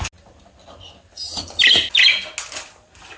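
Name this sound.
budgerigar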